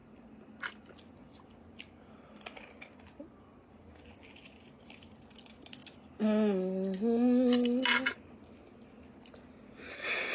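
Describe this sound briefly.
Close-miked mouth sounds of eating roasted beef bone marrow: soft chewing and small wet clicks.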